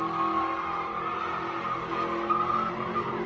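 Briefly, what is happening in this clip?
Pickup truck doing donuts: its engine held at high revs, the pitch wavering up and down, over the squeal of its spinning rear tyres.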